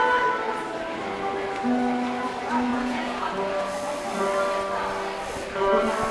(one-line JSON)
{"title": "Taipei, Near ZhongShan Station, Subway guitarist", "date": "2009-07-11 09:04:00", "latitude": "25.05", "longitude": "121.52", "altitude": "11", "timezone": "Asia/Taipei"}